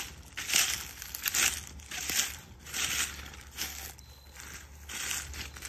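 Footsteps crunching through dry fallen leaves at a walking pace, about two steps a second.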